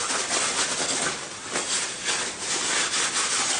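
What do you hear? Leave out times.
Cloth buffing beeswax polish into the wooden forend of a Browning 325 shotgun: a steady dry rubbing with a few brief pauses.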